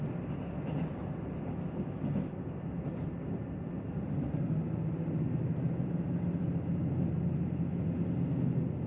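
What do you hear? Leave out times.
KiHa 85 series diesel limited-express railcar running, heard from inside the passenger cabin: a steady low engine drone over the rumble of wheels on rail.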